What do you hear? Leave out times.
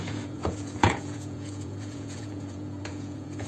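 Hands folding and pressing thin yufka pastry sheets in a metal baking tray: soft papery handling with a few light knocks.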